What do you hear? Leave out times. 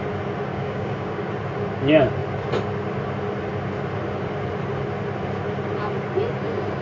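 Steady kitchen background noise: a constant hum with a few brief faint sounds over it.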